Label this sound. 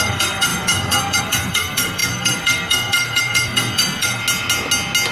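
railroad bell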